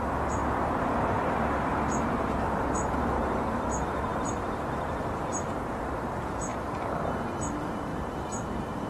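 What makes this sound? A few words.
dunnock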